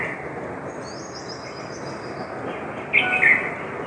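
Birds calling in the trees: a quick run of high, thin falling notes about a second in, then a short, louder two-note call just after three seconds, over faint steady background noise.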